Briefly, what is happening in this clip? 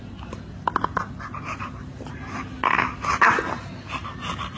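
A chow chow puppy barking.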